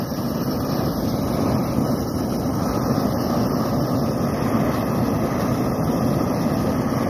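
Long-handled propane wand torch burning with a steady, unbroken rushing sound. Its flame is playing on a railroad switch frog to thaw frozen coal and ice out of the flangeway.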